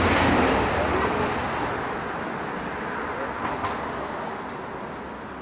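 A passing road vehicle: a loud rumble and rush of traffic noise, loudest at the start and fading steadily over the next few seconds as it moves away.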